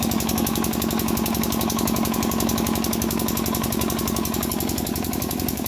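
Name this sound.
diesel engine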